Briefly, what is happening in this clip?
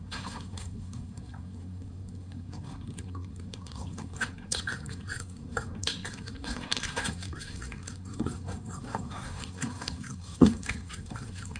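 A calzone being torn apart by hand in its paper-lined box: soft crackling and squishing of crust and melted cheese, with scattered small clicks of nails and paper.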